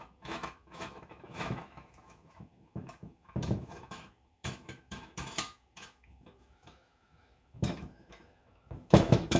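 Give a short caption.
Steel .50 cal ammo can lid and its bolt legs being handled on a workbench: irregular metal clinks and clicks as the bolts are pushed through the holes and the nuts and wing nuts threaded on, with louder knocks as the lid is set down and turned on the bench.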